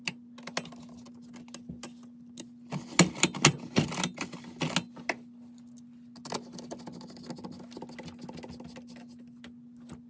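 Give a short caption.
Screwdriver turning screws into a plastic recoil starter housing on a small two-stroke trimmer engine: scattered small clicks and taps.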